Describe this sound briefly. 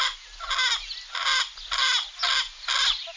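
Free-range chickens: hens clucking and a rooster crowing, with small songbirds chirping throughout.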